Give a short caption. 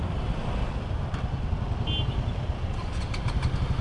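KTM Duke 200's single-cylinder engine running at low revs in slow traffic, a steady low rumble.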